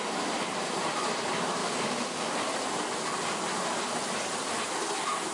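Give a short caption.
Big Thunder Mountain Railroad's mine-train roller coaster running on its track: a steady, loud noise of wheels on rails.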